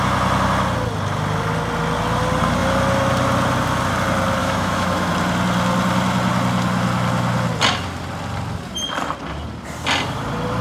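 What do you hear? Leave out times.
Engine of a Silverdalens Mekaniska Atlet 6-ton forklift running as it drives, with a wavering whine above the engine note.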